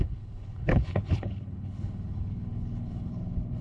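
A few sharp knocks and scuffs as the tiller's steel chain-case cover is handled, then a steady low engine hum that sets in about two seconds in.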